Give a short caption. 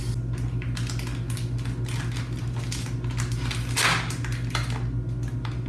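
Foil blind-bag packet crinkling and tearing as it is opened by hand: a steady run of small, quick crackles.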